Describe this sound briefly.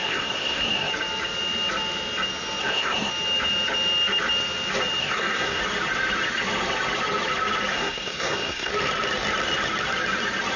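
Printrbot Play desktop 3D printer printing in PLA.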